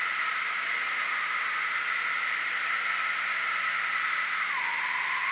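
Cessna 172 Skyhawk engine and propeller at full climb power just after takeoff: a steady cabin drone with a high whine, whose lower tone drops in pitch about four and a half seconds in.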